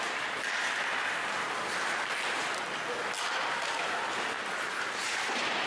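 Ice hockey play on the rink: a steady scraping hiss of skates on the ice, broken by sharp knocks of puck, sticks and boards about half a second in, midway and near the end.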